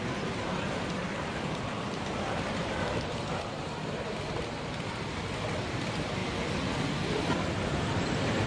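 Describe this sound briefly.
Steady indistinct babble of many voices in a busy room, with the running noise of N-scale model trains on the track.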